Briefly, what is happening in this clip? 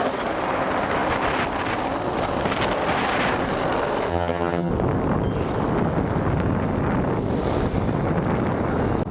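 Skateboard wheels rolling fast downhill on asphalt, a loud steady rolling roar with wind on the microphone.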